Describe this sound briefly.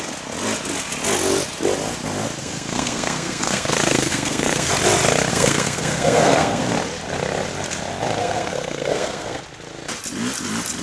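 Enduro dirt bike engines revving hard and blipping the throttle as riders climb a rocky trail, the engine note surging up and down in pitch with sharp bursts.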